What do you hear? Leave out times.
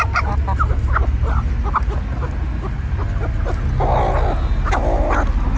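A flock of domestic chickens calling: many hens clucking over and over, with roosters crowing now and then.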